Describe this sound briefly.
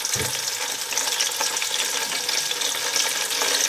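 Curry leaves and whole spices (cumin, fennel, cardamom, fenugreek, cloves) sizzling steadily in hot oil in a pot: the first frying of a curry's tempering spices.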